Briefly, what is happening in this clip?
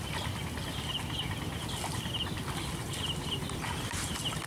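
Outdoor field ambience: a small animal chirping over and over in quick groups of two or three, over a low rumble of wind.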